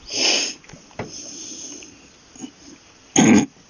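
A person's breaths: a soft breath about half a second in and a short, louder one about three and a half seconds in, with faint clicks between.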